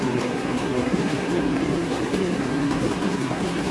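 A steady low rumbling hum of background noise, with faint scratchy rustles as a comb and fingers work through hair.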